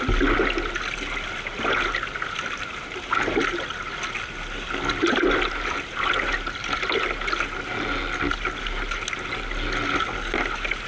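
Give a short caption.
Water rushing and splashing against a kayak's bow as the boat is paddled along.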